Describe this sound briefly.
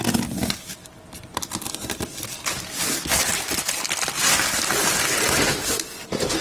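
Hands tearing open a parcel of plastic wrap, packing tape and cardboard: irregular crinkling, rustling and tearing with scattered clicks and a few sharper knocks.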